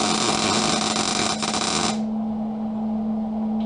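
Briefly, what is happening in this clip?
Wire-feed welder arc crackling steadily while tack welds are laid overhead.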